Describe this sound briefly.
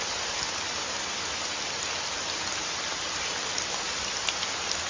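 Steady rain, an even hiss dotted with the small ticks of individual drops hitting a surface.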